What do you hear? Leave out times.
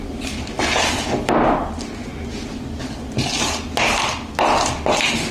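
A metal spoon scraping and knocking against a ceramic bowl while stirring flour into a stiff yeast dough, in irregular strokes with a few sharper clicks.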